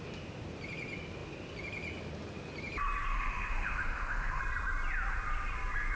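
Birds chirping: a short high phrase repeated about once a second, then, about two and a half seconds in, an abrupt cut to a louder, denser chorus of whistling calls that slide up and down.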